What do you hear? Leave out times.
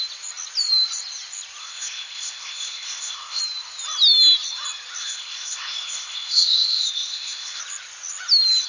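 Ambient forest soundscape: insects chirping in a fast, even pulse.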